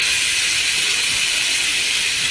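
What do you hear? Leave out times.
Marinated ribs sizzling steadily on a hot Happy Call grill pan, the sauce frying against the grill surface.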